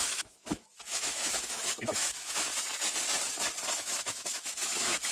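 Plastic bubble wrap rustling and crinkling as a package is pulled out of it by hand: a dense crackle that starts about a second in, after a short pause.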